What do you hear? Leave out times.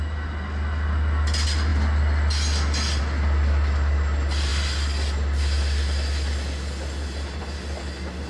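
Long Island Rail Road electric train passing close by: a steady loud rumble of wheels on rail.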